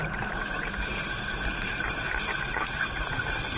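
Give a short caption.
A scuba diver breathing through a regulator underwater.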